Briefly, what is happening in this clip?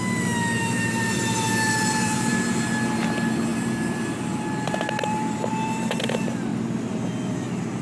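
Electric ducted fan of an E-flite UMX Habu ultra-micro RC jet whining steadily in flight.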